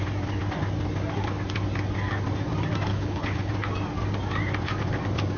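Small scattered clicks and ticks of a screwdriver working a wire into a plastic screw-terminal connector on a ceiling fan's motor housing, over a steady low hum.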